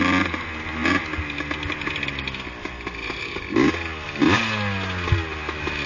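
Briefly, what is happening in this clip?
Yamaha Blaster's 200cc two-stroke single-cylinder engine revving hard under full throttle, its pitch climbing and dropping as it runs up through the gears, with wind rushing across the helmet-mounted microphone.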